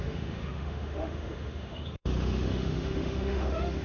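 Street background of low, steady traffic rumble with faint voices of men talking. A little over two seconds in there is an abrupt cut, and the rumble comes back louder.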